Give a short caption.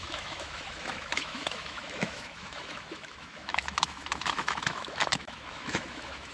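A steady rush of wind and lapping lake water.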